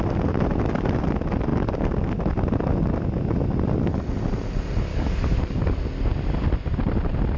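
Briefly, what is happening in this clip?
Steady, heavy wind noise buffeting the microphone on a moving Honda Innova ANF125 step-through motorcycle, with its small single-cylinder four-stroke engine running underneath.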